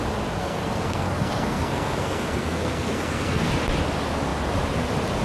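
Steady rush of water from a forest stream and its waterfall cascades, with one sharp click about three and a half seconds in.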